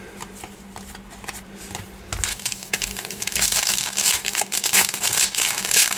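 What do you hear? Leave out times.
Trading cards being handled and slid against each other with a few soft clicks.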